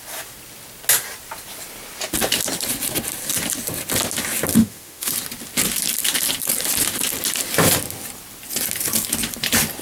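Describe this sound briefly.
Plastic wrap and packing tape on a cardboard box being cut and torn open with red-handled cutters, crinkling and tearing. A few sparse clicks come first.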